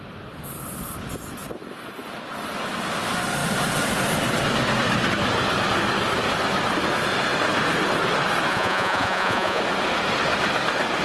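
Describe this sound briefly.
Freight train passing close by on the track.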